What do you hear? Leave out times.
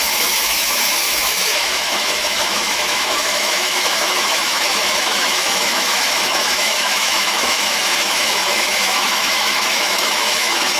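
Large vertical band saw running and ripping planks, a steady hiss of blade through wood that brightens and eases in stretches as boards are fed through.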